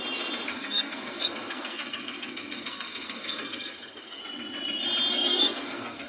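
Busy street traffic with motorcycle and car engines running close by and high-pitched tones over them. It grows loudest about four and a half to five and a half seconds in.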